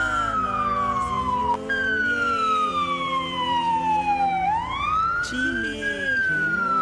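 Ambulance siren wailing: a tone that rises quickly, then falls slowly in long sweeps, jumping abruptly back up to the top of its sweep about one and a half seconds in.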